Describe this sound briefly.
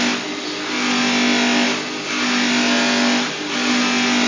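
Bench polisher running with a steady motor hum while small steel rear-guard mounts are buffed on its wheel.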